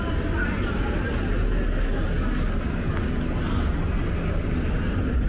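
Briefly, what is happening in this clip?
Night street ambience: cars driving slowly past with a steady low engine and tyre rumble, under indistinct voices of people nearby.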